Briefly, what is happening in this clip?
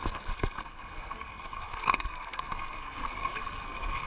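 Mountain bike rolling fast down a loose gravel trail: tyres crunching over stones, frequent small knocks and rattles from the bike over bumps, and wind buffeting the microphone. A steady high whine runs underneath throughout.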